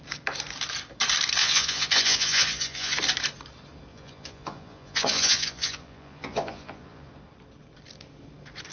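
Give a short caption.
Food being packed into plastic bento boxes with chopsticks: short bursts of crinkling from aluminium-foil and paper cup liners, with light clicks of chopsticks against the plastic.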